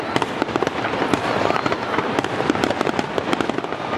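Fireworks going off in a dense, continuous run of sharp cracks and pops, many a second, with no pause.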